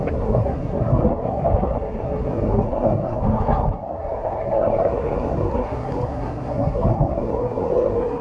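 Wind buffeting the microphone of a sailing yacht under way, over rushing water. A wavering hum runs through it from about two and a half seconds in.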